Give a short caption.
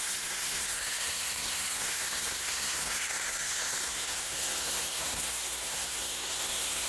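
Marinated pork slices sizzling on a hot, oiled ridged grill pan.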